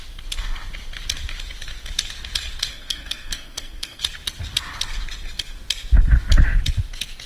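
A run of short, sharp clicks, several a second, then from about six seconds in heavier bumping and rustling on the helmet-mounted camera as the player shifts in the grass.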